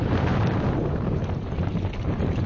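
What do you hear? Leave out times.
Downhill mountain bike descending a dirt trail at speed: wind buffeting the helmet-mounted microphone in a loud, continuous rumble, with the tyres rolling on dirt and frequent short knocks and rattles as the bike goes over bumps.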